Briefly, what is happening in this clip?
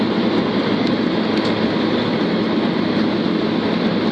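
Boeing 767-300's turbofan engines running steadily at low taxi power just before takeoff, heard inside the cabin as a loud, even rush with a constant low hum.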